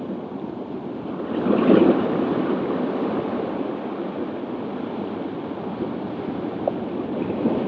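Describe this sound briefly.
Shallow sea water washing and small waves breaking.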